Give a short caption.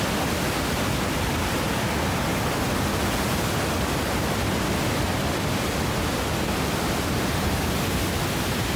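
Steady rushing of the flooded Ottawa River's rapids and falls in high flood.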